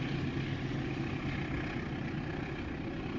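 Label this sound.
freight train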